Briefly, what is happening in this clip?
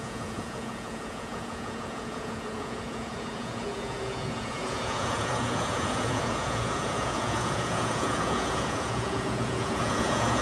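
A CrossCountry Voyager diesel multiple unit runs in along the platform line.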